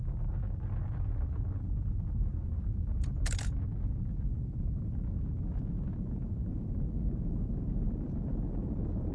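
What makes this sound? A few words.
rumble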